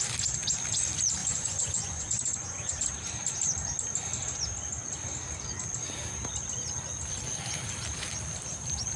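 Field ambience: a steady high-pitched insect drone, with birds chirping in quick short notes through the first few seconds before thinning out, over a faint low rumble.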